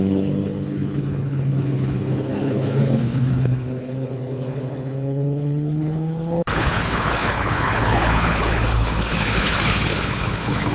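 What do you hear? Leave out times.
Sport motorcycle engines revving through tight bends, their pitch rising and falling again and again as the bikes pass.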